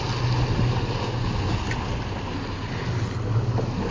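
Boat engine idling steadily, with wind buffeting the microphone.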